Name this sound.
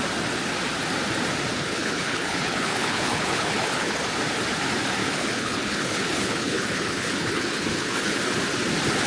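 creek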